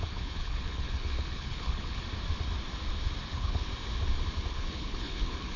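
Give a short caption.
Stream water rushing steadily down a small rocky cascade, with an irregular low rumble underneath.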